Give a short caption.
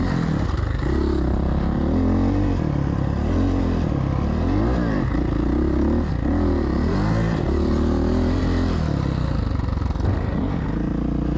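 Suzuki motocross bike engine running hard while riding, its pitch rising and falling over and over as the throttle is opened and shut, over a heavy low rumble.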